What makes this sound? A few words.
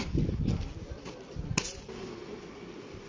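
shovel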